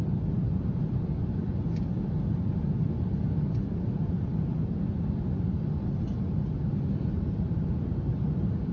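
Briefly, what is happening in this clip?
Airliner cabin noise: the jet engines and rushing air make a steady, loud low rumble inside the cabin.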